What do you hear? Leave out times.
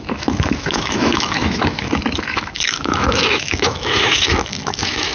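Yangnyeom-sauced Korean fried chicken breast being bitten and chewed close to the microphone, with irregular crunches of the thin fried coating throughout.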